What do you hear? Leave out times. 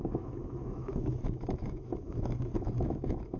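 Mountain bike rattling and clattering over rough trail at speed, with many small knocks throughout, under a constant rumble of wind on the microphone.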